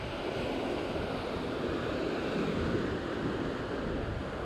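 Ocean surf washing and breaking over a rock platform, a steady rushing noise, with wind on the microphone.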